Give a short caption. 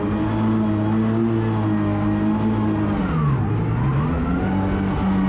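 Freshly rebuilt 454 big-block Chevy V8 of a 1977 Spectra jet boat with a Berkeley pump, running steadily at speed.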